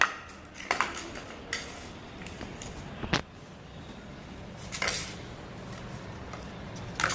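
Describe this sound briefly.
Small Mivi Play Bluetooth speaker tumbling down stone stairs, knocking against the steps. A few scattered knocks come first.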